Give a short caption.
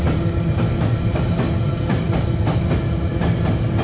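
A long string of empty iron-ore wagons rolling past at speed: a steady heavy rumble with rapid, continuous clatter of wheels over the rails and a faint steady whine over it.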